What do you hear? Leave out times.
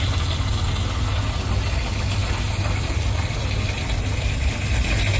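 Indoor water feature, a waterfall and stream, running steadily under a low hum.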